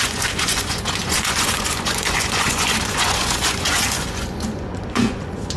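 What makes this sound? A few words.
plastic bag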